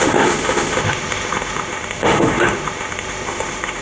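Meatballs and hot oil sizzling in the pans as browned meatballs are transferred with tongs into simmering tomato sauce. A few sharp knocks of the metal tongs against the pan, one near the start and a louder pair about two seconds in.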